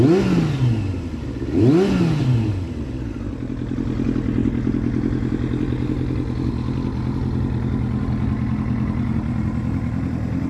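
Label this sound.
motorcycle engine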